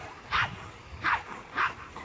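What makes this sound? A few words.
dog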